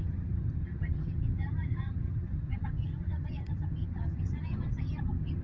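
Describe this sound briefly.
Steady low road and engine rumble of a moving vehicle, heard from inside it, with faint indistinct voices over it.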